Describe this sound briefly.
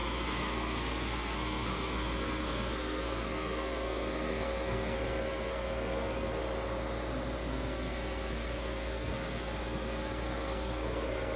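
Scania 114G vacuum tanker's straight-six diesel running steadily while driving its rotary vacuum pump to pump bacterial sludge through the hose.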